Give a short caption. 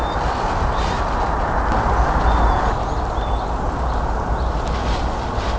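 Outdoor spring ambience: steady low wind noise with a few faint, short bird chirps.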